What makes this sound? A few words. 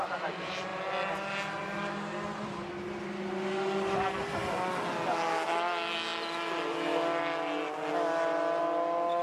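race car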